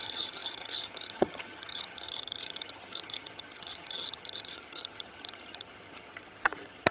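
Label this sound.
fishing reel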